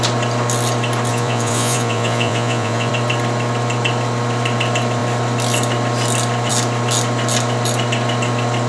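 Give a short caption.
Drill press motor running steadily while a twist bit step-drills a bolt hole into 3/8-inch 4140 steel plate.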